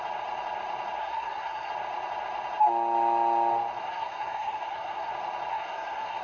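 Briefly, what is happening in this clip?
Tamiya MFC-01 sound unit in a 1/14 Scania R620 model truck playing a steady simulated diesel engine idle through its small speaker.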